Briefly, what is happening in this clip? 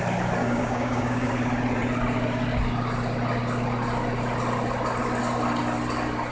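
Aquarium pump or filter humming steadily.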